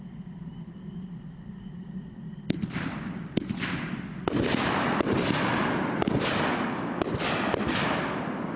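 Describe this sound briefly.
A 25-shot, 500-gram fan cake firing: a rapid run of sharp shots and bursts, each trailing off in a crackling fizz.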